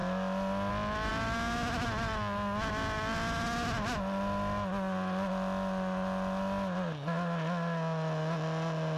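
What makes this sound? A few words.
race car engine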